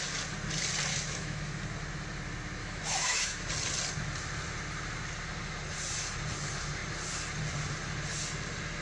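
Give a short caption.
Ponsse Bear forest harvester's diesel engine running steadily, with short hissing bursts several times.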